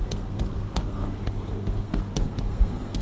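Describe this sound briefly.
Chalk tapping and scraping on a blackboard as words are written, heard as a string of sharp little clicks over a steady low hum.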